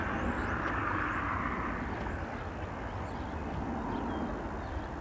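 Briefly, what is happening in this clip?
Jet engines of a Frontier Airlines Airbus A320-family airliner at takeoff power as it lifts off and climbs away.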